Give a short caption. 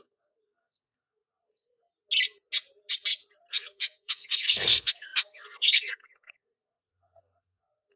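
Budgerigars chirping and chattering in bursts of rapid high chirps, with silent gaps between the bursts.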